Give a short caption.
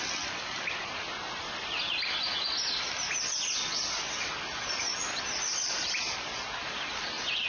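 Songbirds singing.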